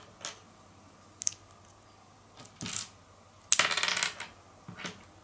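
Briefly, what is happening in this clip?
Small plastic Lego bricks being handled and pressed together: scattered light clicks and snaps, with a few short, louder rattling bursts as the bricks are fitted.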